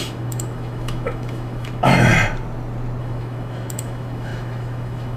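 Mostly quiet, with a low steady hum and a few faint scattered clicks. About two seconds in, a man makes one short throaty vocal noise, lasting about half a second.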